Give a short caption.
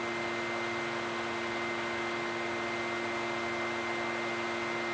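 Echo backpack leaf blower's two-stroke engine running at a steady speed: a constant rush of air with a steady hum and a thin high tone over it.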